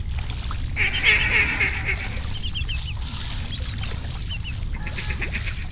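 Duck calling: bursts of fast, chattering quacks, the first about half a second in and more near the end, with short high whistled peeps in between.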